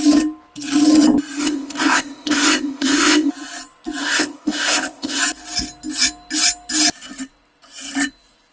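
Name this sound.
brushing and sanding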